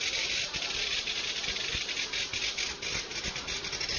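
Mumbai suburban electric local train moving slowly past: a loud hiss, starting abruptly, with rapid clicks and rattles running through it.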